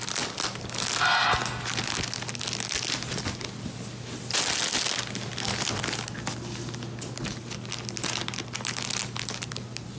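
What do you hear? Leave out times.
Clear plastic bag crinkling and rustling in irregular bursts as a capuchin monkey paws, pulls and tears at it to get at the T-shirt inside.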